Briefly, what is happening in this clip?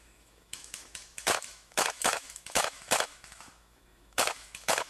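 Propane-powered VFC-Umarex UMP 45 gas-blowback airsoft rifle fired in single shots.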